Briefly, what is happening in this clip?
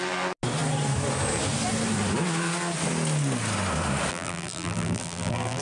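1994 Subaru Impreza rally car's flat-four boxer engine running hard at high revs, its pitch dropping sharply and climbing again several times.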